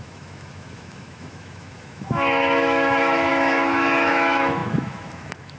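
Norfolk Southern locomotive horn sounding one long blast of about two and a half seconds, starting about two seconds in, from a train approaching in the distance. A single sharp click follows shortly after the horn stops.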